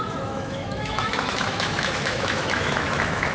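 Voices calling out in a gymnasium at a basketball game: a drawn-out shout falling in pitch right at the start, then a steady din of voices with many short, sharp sounds mixed in.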